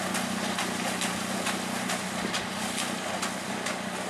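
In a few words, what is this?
boat engine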